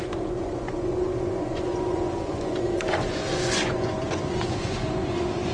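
A steady mechanical hum with a faint held tone, with a few light clicks near the start and a brief rustle a little past the middle.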